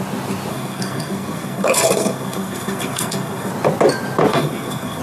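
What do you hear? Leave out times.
Metal clinks and clanks from hand tools and a metal sand-casting mold flask being handled.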